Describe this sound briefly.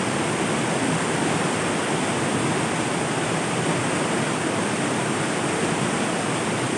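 River water flowing, a steady, unbroken rush of running water.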